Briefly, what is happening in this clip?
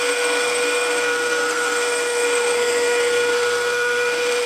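Router spindle of a homemade CNC router running with a steady high whine as its bit carves lettering into a wooden sign.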